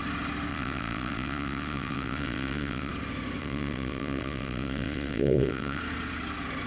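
Motorcycle engine running steadily at a slow crawl speed, low in the revs. About five seconds in there is one brief, louder low sound.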